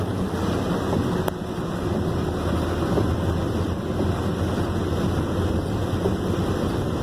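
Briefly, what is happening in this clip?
Heavy rain falling on a moving car, heard from inside the cabin, with the steady hiss of tyres on the wet road and traffic around.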